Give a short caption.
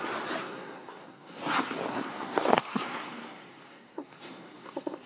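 Hockey goalie's skate blades scraping and carving on ice in repeated hissing pushes and slides, broken by several sharp knocks of stick and puck.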